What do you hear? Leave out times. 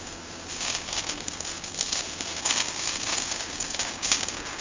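Footsteps crunching in packed snow: an uneven series of crisp steps, of someone walking behind dogs across a trampled snowfield.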